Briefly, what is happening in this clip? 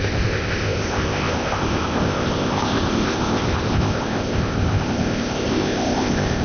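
Ocean surf breaking and washing up a sand and cobble beach: a continuous wash of water that swells and eases with each set of waves.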